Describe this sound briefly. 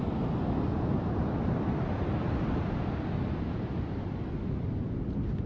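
Ocean surf washing and breaking on the beach in a steady rush, with wind buffeting the microphone.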